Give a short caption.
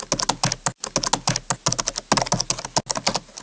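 Fingers typing fast on a laptop keyboard.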